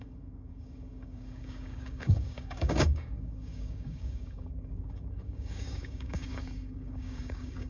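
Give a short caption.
GMC Sierra pickup's engine idling, heard from inside the cab as a low steady hum.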